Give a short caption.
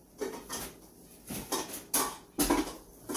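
Kitchenware being handled.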